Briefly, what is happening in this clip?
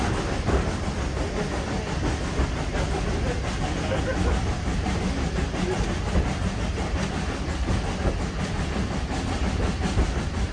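A 1927 SACM 040 T steam tank locomotive and its carriages running uphill, heard from an open carriage coupled right behind the engine: a steady, loud rumble and clatter of wheels on rails with the locomotive working.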